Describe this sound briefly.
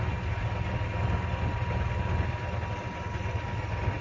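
Car engine and road noise heard from inside the cabin as the car rolls slowly, a steady low rumble.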